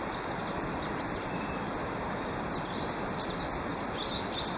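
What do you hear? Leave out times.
Small songbirds chirping and twittering, many short high calls in quick succession, over a steady background hiss.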